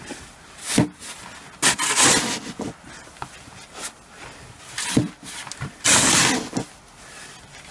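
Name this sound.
snow shovel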